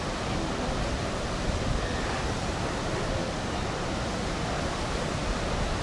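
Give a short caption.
Iguazu Falls: water rushing over the falls in a steady, unbroken noise with no change in level.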